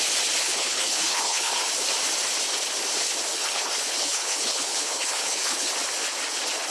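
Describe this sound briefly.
Alpine waterfall pouring onto rocks: a loud, steady rush of falling water.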